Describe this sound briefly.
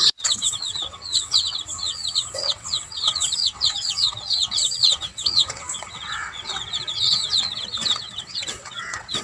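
A group of young chicks peeping non-stop, many short high chirps overlapping.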